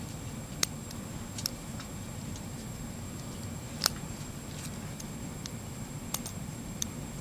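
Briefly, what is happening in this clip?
Small sharp clicks at irregular intervals, about a dozen, two of them louder, as a hook pick pushes up the serrated pin stacks of an American Lock Series 80 padlock held under tension. These are the little clicks of pins being lifted toward the shear line. A faint steady hum runs underneath.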